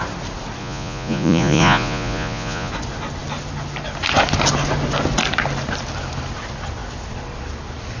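Poodle puppies at play: a brief whine-like vocal sound about a second in, then a cluster of short breathy bursts around the middle, like panting and snuffling.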